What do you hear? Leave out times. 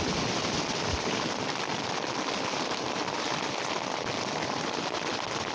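Steady rain pattering on a fabric fishing shelter, with a few brief low thuds scattered through.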